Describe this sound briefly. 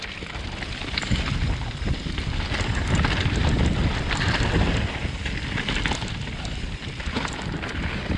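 Wind rushing over the microphone as a Trek Slash 8 mountain bike rides down a rough trail, with the bike's frequent rattles and knocks over the ground.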